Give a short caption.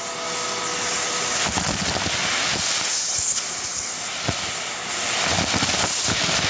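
Hoover vacuum cleaner running with its hose and crevice tool sucking up chunks of debris from a rug. A steady motor whine sits under a loud rushing hiss of air that swells and dips as the nozzle works the pile, with scattered crackles and rattles as pieces go up the hose.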